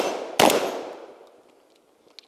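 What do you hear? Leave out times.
Shotgun firing in a 3-gun stage.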